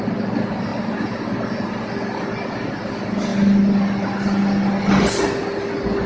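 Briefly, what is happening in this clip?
Fence mesh bending machine running with a steady hum while it bends a welded wire fence panel, with about seven sharp metallic clanks and clicks scattered through.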